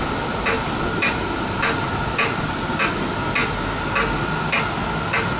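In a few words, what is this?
ticking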